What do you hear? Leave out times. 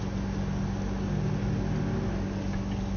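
Steady low hum under scattered light clicks and clinks of small hard objects being handled.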